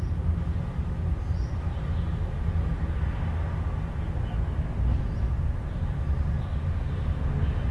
Xihu Township, Changhua County - The sound of the wind
The sound of the wind, In the hotel
Zoom H6 MS
Changhua County, Taiwan, March 2014